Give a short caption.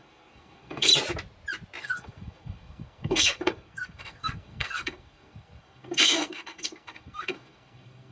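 A clear plastic container scraping and creaking as it is handled and worked with wire.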